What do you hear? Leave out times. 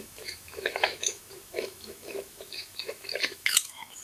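Close-miked biting and chewing of a soft maple-syrup muffin.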